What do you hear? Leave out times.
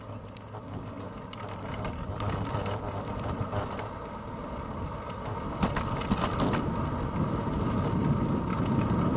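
Wind buffeting and road rumble on a bicycle's handlebar-mounted action-camera microphone.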